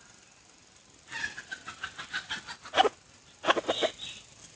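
Male red junglefowl calling: after a quiet second, a rapid run of clucks, then a few louder, sharper notes near the end.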